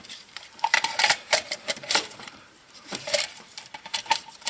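Hard plastic clicks and knocks as a new distributor cap with its spark plug wires is handled and seated onto a Honda Civic's distributor: irregular taps, a few a second, quieter for a moment midway.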